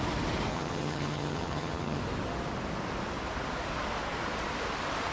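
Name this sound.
ocean waves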